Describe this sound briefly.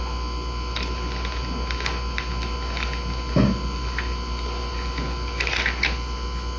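A steady low electrical hum.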